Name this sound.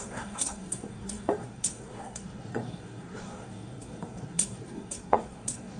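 spatula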